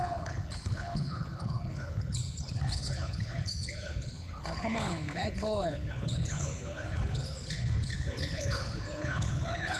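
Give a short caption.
Basketball game in a gym: a ball bouncing on the hardwood court over and over, with sneakers squeaking, players and spectators calling out, and brief high rising-and-falling squeals here and there.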